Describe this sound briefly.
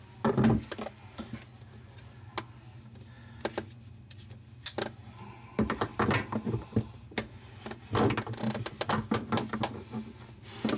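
Pliers clicking and scraping against the metal drain tailpiece and nuts of a bathroom sink's pop-up assembly as it is loosened, in short scattered bursts of knocks, over a steady low hum.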